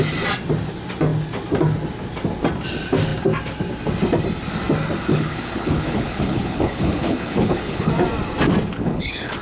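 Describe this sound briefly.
Class 50 steam locomotive 50 3648-8 rolling slowly, its rods and wheels clanking, with steam hissing from the cylinder drain cocks.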